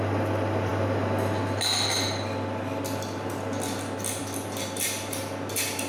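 Chopsticks clicking and clinking against a ceramic plate and a wire mesh rack, one sharper knock about two seconds in, then a quick string of light clinks, over a steady low hum.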